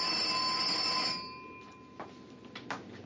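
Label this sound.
doorbell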